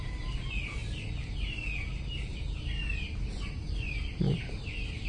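Chickens giving faint, high chirping calls, several short downward-sliding chirps a second without a break, with one soft thump about four and a half seconds in.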